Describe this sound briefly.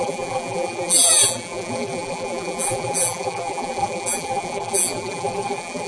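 Teletype synchronous AC motor running at reduced voltage (about 60 V) with a steady hum and whine.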